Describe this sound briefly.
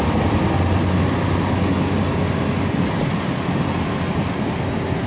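Cummins ISL9 inline-six diesel engine of a NABI 40-SFW transit bus, heard from on board.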